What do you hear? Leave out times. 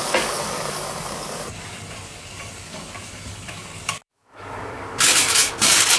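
Aluminium foil crinkling loudly as it is handled and wrapped over a stack of waffles, in several long stretches with short breaks. Before that there are a few light kitchen clinks and knocks.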